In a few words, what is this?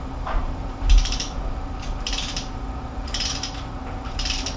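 ratchet wrench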